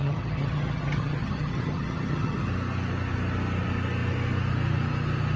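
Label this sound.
hum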